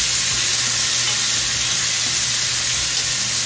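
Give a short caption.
Beef short ribs sizzling steadily as they brown in hot olive oil in a cast iron Dutch oven. A few light clicks come as metal tongs turn the ribs.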